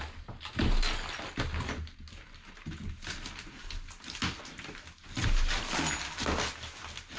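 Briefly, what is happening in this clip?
Tiled plasterboard being torn off a stud wall by hand: several loud cracks and thuds as board and tiles break away, with crumbling and scraping between them.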